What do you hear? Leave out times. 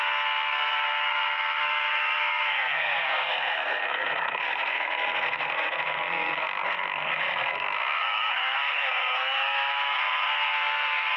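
STIHL 070 chainsaw, a large two-stroke, running near full throttle while cutting lengthwise through a merbau hardwood log.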